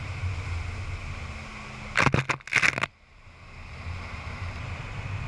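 Motorboat running at speed while towing, heard from a camera at the stern: a steady engine rumble with rushing wake water and wind on the microphone. Midway through, a few loud rough hits strike the microphone as spray lands on the camera, then the sound dips briefly and builds back up.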